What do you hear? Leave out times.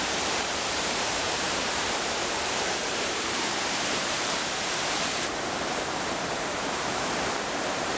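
Large waterfall in heavy flow pouring over rock slabs: a loud, steady, even rush of water.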